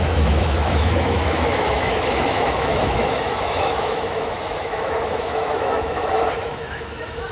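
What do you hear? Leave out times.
JR E231 series 500 commuter train on the Chūō-Sōbu local line passing close alongside a station platform.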